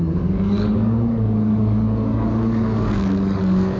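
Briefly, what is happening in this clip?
Car engine running at steady revs with a strong drone.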